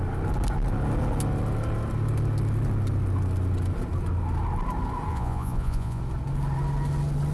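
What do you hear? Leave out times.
1988 Porsche Carrera 3.2's air-cooled flat-six engine working hard on an autocross run, heard loud from inside the cabin, its pitch rising and falling again and again as the throttle is worked through the cones.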